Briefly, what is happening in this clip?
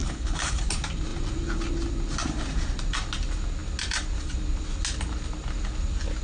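Scattered light plastic clicks and taps as the Odyssey Titan quadcopter's body is handled and its camera is clipped on and connected, about eight clicks in all, over a steady low hum.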